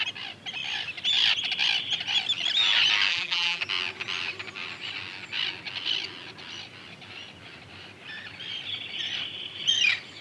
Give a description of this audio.
Local Birds, Summer, Morning time